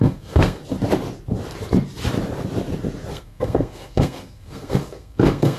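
Stuffed cushion in a cotton dish-towel cover being shaken and handled to settle the stuffing into shape: irregular fabric rustles and soft thumps, with a couple of louder ones near the end.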